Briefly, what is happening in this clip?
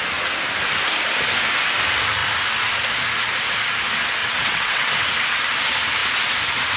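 HO-scale model trains running on sectional track: a steady, rain-like rolling hiss of metal wheels on rail.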